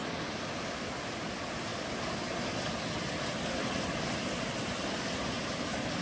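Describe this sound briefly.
A fast mountain stream rushing over rocks, a loud, steady rush of water.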